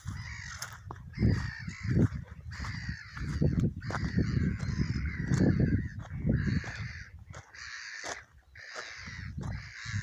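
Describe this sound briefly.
Gulls calling over and over, short harsh cries following one another almost without pause, with wind buffeting the microphone underneath.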